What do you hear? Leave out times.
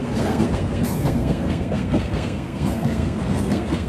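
Train of empty freight flat wagons rolling past as it gets under way behind a diesel locomotive, wheels clacking over the rail joints and running gear rattling in a steady stream of irregular clicks.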